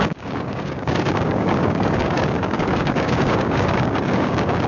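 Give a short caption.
Speedboat engine running with a steady drone, and wind buffeting the microphone.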